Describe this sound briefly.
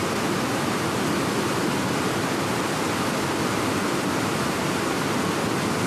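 Fast-flowing mountain river rushing steadily over rocks: a dense, unbroken roar of water with no let-up.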